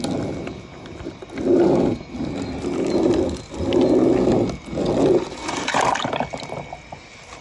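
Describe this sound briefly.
Toy monster truck's wheels rolled back and forth over wet paint on paper, a run of short rubbing strokes.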